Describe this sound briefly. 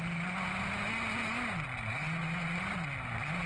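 Small two-stroke petrol engine of an HPI Baja 5B 1/5-scale RC buggy, heard from a camera mounted on the car, revving up and down over and over as it is driven hard on dirt.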